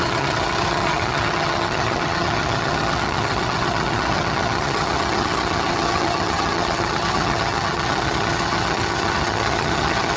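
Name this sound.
tractor engine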